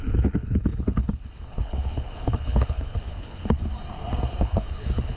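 Whitewater rapids rushing and splashing against an inflatable raft, with wind buffeting the microphone as a heavy low rumble. Irregular splashes and knocks are heard as the paddlers stroke through the waves.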